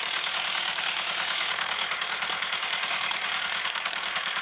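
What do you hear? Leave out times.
Diesel engine of a 1973 JCB 3D backhoe loader running steadily while the front loader lifts its bucket and lowers it again.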